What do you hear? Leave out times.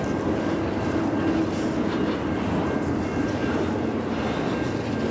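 Double-stack intermodal container cars of a freight train rolling past close by: a loud, steady rumble and clatter of steel wheels on the rails, with a faint steady squeal of wheels above it.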